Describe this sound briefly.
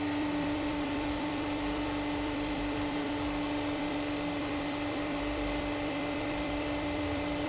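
Hydraulic press pump unit running with a steady, even hum while pressure is slowly built up through the regulator valve, the platens not yet cracking the glass balls.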